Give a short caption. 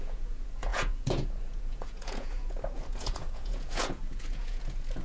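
Plastic shrink wrap crinkling and tearing as it is stripped off a sealed trading-card hobby box, in a series of short, separate crackles.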